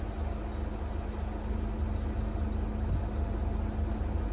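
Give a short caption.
Scania K320UB city bus's rear-mounted diesel engine heard from inside the cabin: idling with a steady hum.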